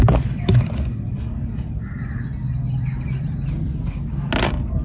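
A dry, crumbly chalk-like bar being snapped by hand: a cluster of sharp cracks and crunches right at the start, a single crack about four and a half seconds in, and a smaller click just before the end.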